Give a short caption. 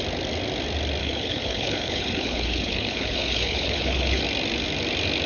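Mountain bike rolling along asphalt, tyre and drivetrain noise under uneven wind buffeting on the microphone.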